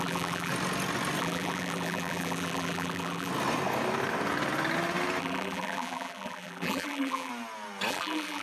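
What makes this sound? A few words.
motorcycle engine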